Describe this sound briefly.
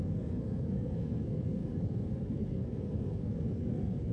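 Jet airliner on the ground, heard inside the cabin: a loud, steady low rumble of the engines and the plane rolling on the runway.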